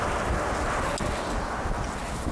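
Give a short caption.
Wind gusting over the microphone, an uneven low rumble.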